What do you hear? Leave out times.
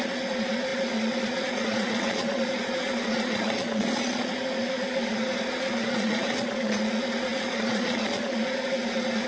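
Crawler bulldozer running steadily while pushing rock: a constant machine whine at one unchanging pitch, with no revving.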